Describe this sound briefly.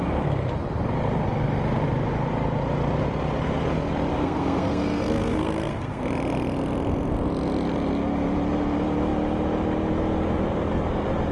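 Small motor scooter's engine running while riding, heard from on board.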